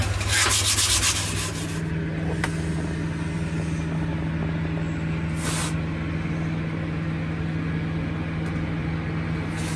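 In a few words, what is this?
hum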